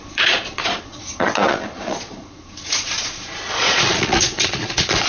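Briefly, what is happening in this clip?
Hard plastic clicks and knocks from parts of an opened Kärcher pressure washer being handled and set down.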